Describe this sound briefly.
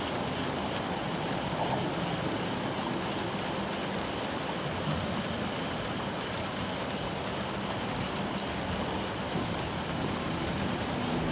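Outdoor night ambience.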